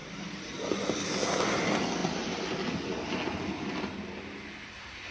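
OO gauge model Class 37 diesel locomotive with a ring-field motor running on the layout track: motor hum and the wheels rumbling and clattering over the rails. It starts suddenly at the beginning and swells and fades a little as the loco moves.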